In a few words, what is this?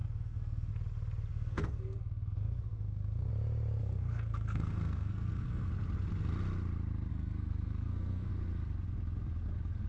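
motorcycle engine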